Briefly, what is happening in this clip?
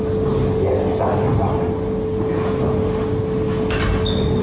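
A steady hum with a few scattered knocks and faint murmurs over it.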